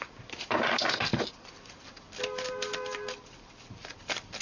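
A car horn honks once, about two and a half seconds in, with two steady notes held together for about a second. Before it, a short, loud rustle.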